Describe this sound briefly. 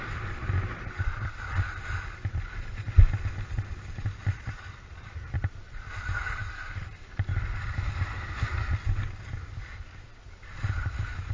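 Skis sliding and scraping over hard, tracked-up snow, a hiss that swells and fades, with wind buffeting the action camera's microphone as a low rumble and sharp thumps.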